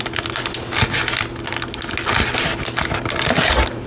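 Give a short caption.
Cardboard box and a foil-wrapped Pokémon card pack crinkling and tearing as the pack, glued to the cardboard inside a Fruit Roll-Ups box, is pried out by hand.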